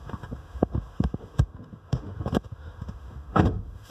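Irregular knocks and bumps, with a louder thump about three and a half seconds in.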